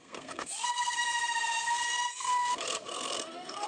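DeWalt jigsaw cutting handle openings in a guanacaste hardwood board. Its motor whine climbs to a steady high pitch about a second in and holds until nearly three seconds, then a shorter rising whine follows.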